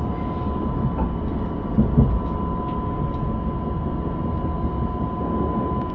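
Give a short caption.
Passenger train running on the rails, heard from inside the carriage: a steady rumble with a held whine and a few sharp knocks.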